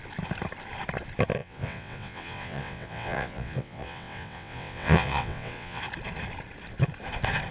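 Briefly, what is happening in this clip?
Water splashing and sloshing around a float tube as a hooked wels catfish is fought at the surface, with scattered knocks and rustles from handling the spinning rod and reel.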